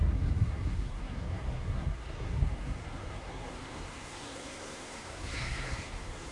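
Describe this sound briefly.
JNR Class D51 steam locomotive rolling slowly into a station.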